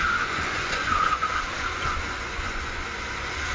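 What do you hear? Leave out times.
Go-kart engine heard from the kart's onboard camera during a lap, its note rising and falling again and again as the kart brakes and accelerates through the corners, over a constant low rumble.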